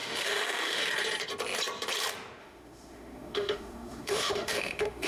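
Handheld drill with a 7/16-inch twist bit boring through the steel frame rail of a 2022 Nissan Frontier, finishing a hole through two welded-together layers that a step bit could not reach. The bit cuts in two spells, easing off for about a second midway.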